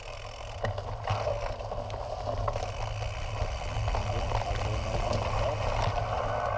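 Mountain bike rolling fast over a dirt trail: steady tyre rumble with the bike and its handlebar-mounted camera rattling, and scattered clicks and knocks over bumps.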